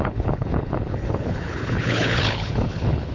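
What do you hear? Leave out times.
Kymco Xtown 300i maxi scooter's single-cylinder engine running under load on a steep uphill climb, heard beneath wind buffeting the microphone.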